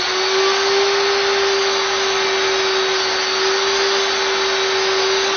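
Handheld rotary multitool running at steady high speed with a steady whine, its bit working a sewing-machine shuttle to clean it up.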